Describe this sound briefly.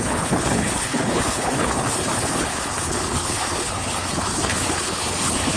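Large excavator digging: the diesel engine runs steadily under load.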